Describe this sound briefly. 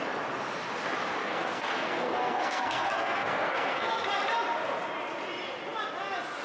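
Echoing voices in an indoor ice rink during a hockey game, with several sharp knocks of sticks and puck against the ice and boards.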